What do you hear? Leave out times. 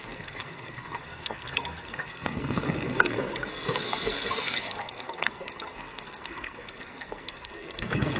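Scuba regulator breathing heard underwater through a GoPro's waterproof housing.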